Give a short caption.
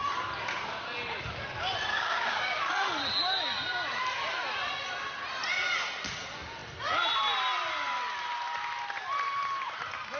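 Indoor volleyball rally in an echoing gym: the ball is struck again and again, shoes squeak on the court and players call out.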